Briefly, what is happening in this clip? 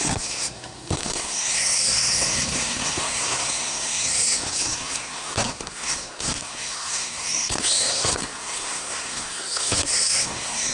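Onboard sound of an Xray XB2 2WD electric RC buggy with a 13.5-turn stock brushless motor driving hard: the motor and gears whine, rising and falling in pitch as it speeds up and slows, with frequent sharp knocks from bumps and landings.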